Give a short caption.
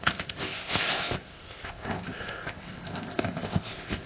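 Rustling, tapping and clicking as a camera is handled and turned inside a fabric ground blind.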